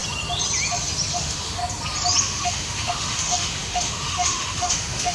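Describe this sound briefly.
Outdoor ambience of many small birds chirping.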